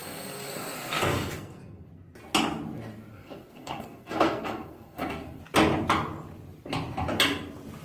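A cordless drill running briefly, then a run of metal knocks and scrapes about once a second as a hand tool works on the steel tailgate to fit a rubber bumper.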